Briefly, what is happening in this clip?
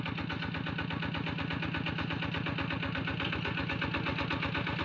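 Single-cylinder diesel engine of a two-wheel walking tractor running steadily under load as it pulls a plow through wet paddy soil, with a few sharp clicks late on.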